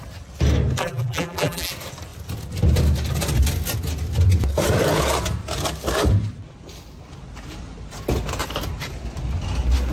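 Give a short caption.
Plastic drums being tipped, rolled and set down on a tractor trolley's metal bed. Hollow knocks, scrapes and rumbles come in several bouts with quieter gaps between.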